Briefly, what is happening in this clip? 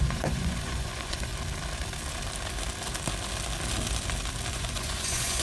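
Marinated pork belly barbecue skewers sizzling on an electric grill: a steady hiss with occasional sharp clicks.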